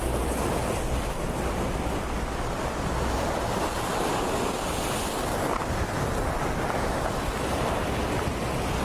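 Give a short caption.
Wind buffeting the microphone over the steady rush of waves surging against the jetty rocks, loud and unbroken.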